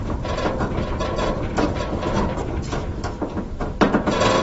Recorded inside of a small, simple, tin, 20+ years old oven. The baking trays, grills and rods produce intricate rattle, clicks, knocks and shuffles. The was replaced a about a month later so it was the only and the last time it was used as a sound source, not a cooking machine. (sony d50)
Poznań, Poland, January 2018